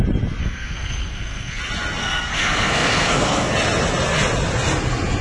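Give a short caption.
Twin jet engines of an Airbus A320-family airliner at takeoff thrust as it lifts off and climbs out.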